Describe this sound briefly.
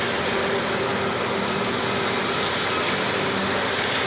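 Union Pacific coal train's cars rolling across a steel girder railroad bridge: a steady rumble and rattle of wheels on rail, with scattered brief louder clacks.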